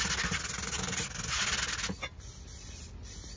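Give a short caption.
Sandpaper rubbed by hand over a rusty steel amplifier part in quick back-and-forth strokes, taking off the rust.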